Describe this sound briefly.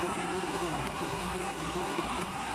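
Small gasoline engine of a hydraulic rescue-tool power unit running steadily at a constant speed.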